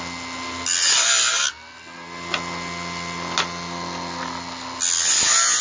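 Homemade automatic bandsaw blade sharpener running: the chainsaw-sharpener grinder motor hums steadily, and its abrasive wheel grinds a blade tooth with a loud hiss about a second in and again near the end. A few sharp clicks come in between as the feed mechanism indexes the blade to the next tooth.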